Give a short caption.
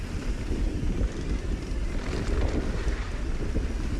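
Wind buffeting the camera microphone of a rider on a mountain bike as a heavy low rumble, mixed with the bike's tyres rolling over a dirt trail. Frequent short knocks and rattles come as the bike goes over bumps.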